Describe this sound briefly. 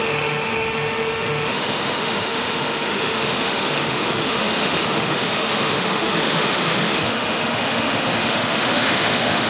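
Claas Lexion 480 combine harvester running steadily while cutting sunflowers with its sunflower header: a continuous drone of engine and threshing machinery with a steady whine.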